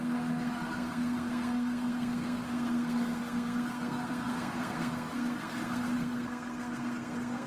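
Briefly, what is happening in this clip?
Big diesel engines of farm machines running steadily: a tractor hauling a loaded forage wagon, and a Claas Jaguar forage harvester.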